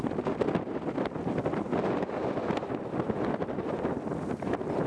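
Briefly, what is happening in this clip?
Strong, gusty wind rushing and buffeting the microphone.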